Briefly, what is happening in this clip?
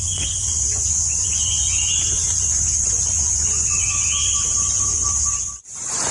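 Steady high-pitched chorus of insects by a jungle river.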